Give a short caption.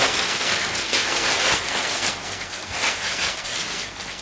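Plastic wrapping crinkling and rustling as a clothing suit is handled and unfolded.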